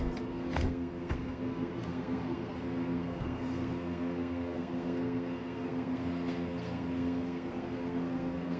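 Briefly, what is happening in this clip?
Barn ventilation fan motors running with a steady hum of several pitched tones.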